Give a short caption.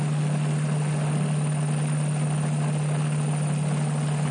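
Electric mixer motor running steadily with a low hum, whipping a large pot of mayonnaise.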